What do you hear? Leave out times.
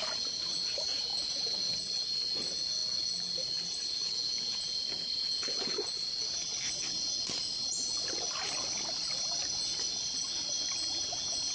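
Water trickling and splashing lightly, with a sharper splash or knock now and then, under a steady high-pitched drone of insects.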